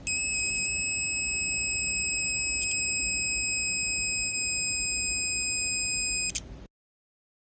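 Buzzer of a homemade water-overflow alarm sounding one continuous high-pitched tone, set off by water reaching its sensor; it stops suddenly near the end.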